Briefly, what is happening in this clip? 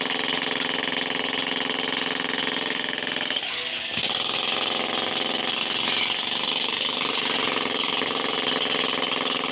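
Corded electric demolition hammer chiselling into a reinforced concrete slab, running in a loud, steady rapid hammering.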